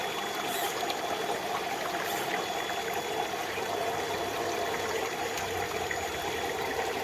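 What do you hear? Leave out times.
Shallow stream trickling and burbling over rocks, a steady watery rush.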